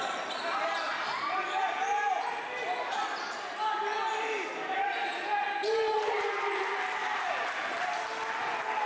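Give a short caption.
Basketball being dribbled on a hardwood gym floor during live play, with spectators and players talking and shouting in the gym.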